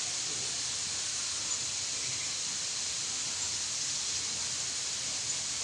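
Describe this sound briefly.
Steady high-pitched hiss of outdoor background noise, with no distinct events.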